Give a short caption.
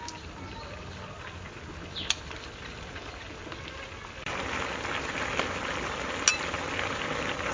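Stir-fried vegetables sizzling in a wok, with sharp clicks and scrapes of a metal ladle against the pan.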